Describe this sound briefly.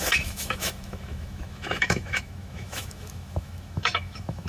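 Steel tire irons clanking and scraping against a steel tractor wheel rim while a tire bead is pried off by hand.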